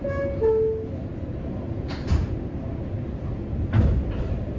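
Kawasaki R188 subway car's two-note door chime, a higher note falling to a lower one. The sliding doors then close, with a heavy thud about two seconds in and another about four seconds in, over the steady hum of the stopped train.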